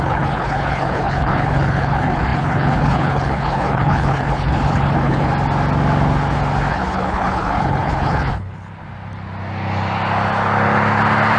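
Mercedes-AMG GLC 63 S's twin-turbo V8 running steadily under way. After an abrupt cut about eight and a half seconds in, the SUV approaches, growing louder, its engine note rising.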